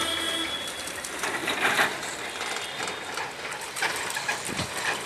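Dogs wading in a shallow muddy puddle, with a few irregular splashes over steady outdoor background noise.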